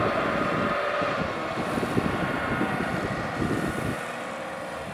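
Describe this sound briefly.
Kubota DC-95 combine harvester running steadily as it works, its engine and threshing machinery giving a constant pitched hum.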